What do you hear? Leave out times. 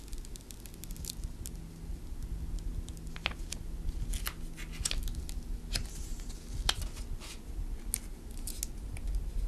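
Paper backing of a vinyl decal being peeled and handled: light paper rustling with scattered small crackles and clicks as the sheets separate.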